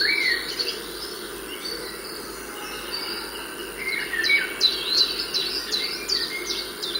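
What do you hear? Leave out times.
Several birds chirping, many short calls coming in clusters, over a steady low hum and a faint high whine.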